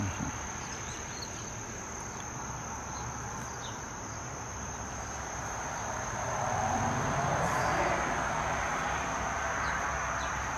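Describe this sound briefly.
Insects calling in a steady, unbroken high-pitched drone.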